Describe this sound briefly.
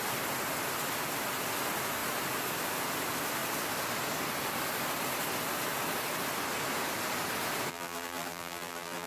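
Heavy rain falling steadily, a dense even hiss that does not let up.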